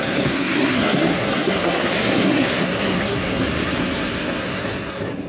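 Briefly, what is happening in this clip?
Home-built karakat on huge low-pressure tyres, with a BMW 2.5-litre straight-six, driving past close by over wet, slushy ice: a steady engine hum under a loud hiss from the tyres.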